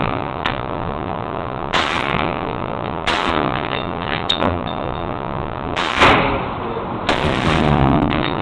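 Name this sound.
gunshot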